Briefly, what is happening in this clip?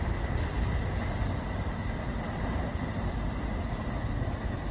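Amtrak Regional passenger train running along the track, heard from inside its rear car: a steady rumble of wheels on rail with a thin, steady high tone over it.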